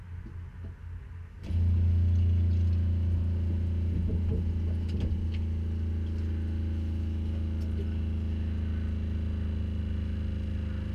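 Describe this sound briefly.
RV 12-volt water pump running with a steady low hum, its pulsing damped by a newly fitted SEAFLO accumulator tank. Clicks and rustling from a hand working the pump's fitting come early on.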